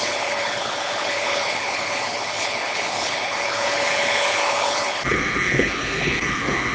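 Rusk Super Freak 2000-watt hair dryer blowing steadily, with a thin steady whine over the rush of air. About five seconds in it gives way suddenly to the buzz of electric hair clippers.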